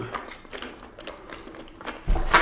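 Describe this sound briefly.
Close-miked ASMR eating sounds: wet, sticky mouth noises and small clicks of biting and chewing glazed balls off a skewer.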